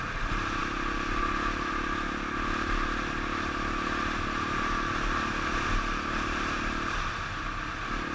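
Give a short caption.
Honda XR350 dirt bike's single-cylinder four-stroke engine running under load on a dirt road.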